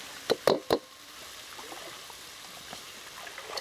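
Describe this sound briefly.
Chicken liver and hearts sizzling in a wok while a metal ladle stirs and scrapes them.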